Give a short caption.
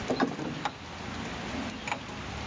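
Scattered knocks and clicks from a playground climber's hanging plastic panels and metal fittings as a child climbs across them, over a steady background hiss.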